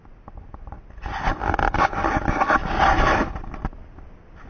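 Handling noise from a handheld camera: scraping and rubbing on the microphone with small clicks as the camera is turned around, loudest in the middle.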